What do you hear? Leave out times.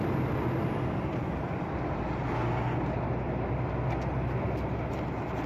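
Engine and road noise inside a lorry's cab while driving, growing louder as the vehicle builds speed.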